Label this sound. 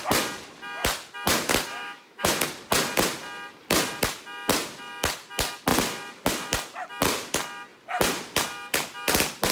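fireworks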